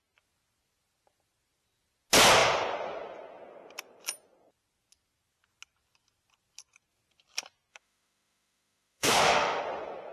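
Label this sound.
rifle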